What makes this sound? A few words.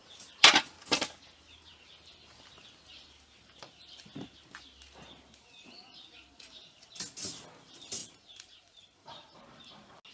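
colander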